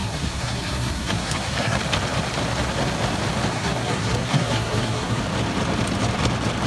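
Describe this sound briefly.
Automatic car wash heard from inside the car.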